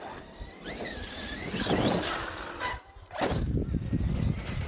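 RC monster truck's brushless electric motor whining, its pitch gliding up and down with the throttle. After about three seconds a loud, even rushing noise takes over.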